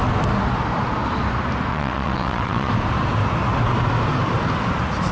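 Steady low rumble of outdoor background noise, with a few faint clicks near the end.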